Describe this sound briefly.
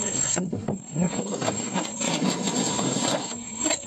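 Water splashing and sloshing around a small wooden boat, with knocks and rustling as crab traps, poles and branches are handled. A high insect chirp pulses steadily under it all.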